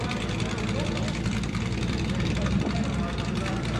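Chevy S10 pickups with swapped-in 350 small-block V8s idling at the start line, a steady deep engine rumble.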